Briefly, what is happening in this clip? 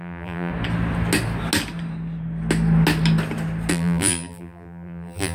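Hammer blows on a steel chisel set against the wheel bearing in an Opel Corsa rear brake drum held in a vise, knocking the bearing out of the hub. The sharp metal strikes come in irregular clusters with short pauses between them.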